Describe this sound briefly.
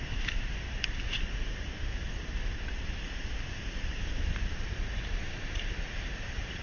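Storm wind buffeting the microphone over a steady roar of surf, with a few light clicks of stones knocking underfoot on a wet cobble beach.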